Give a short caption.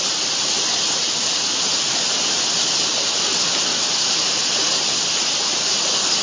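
Steady, even hiss of outdoor ambience, strongest in the high range, with no distinct events.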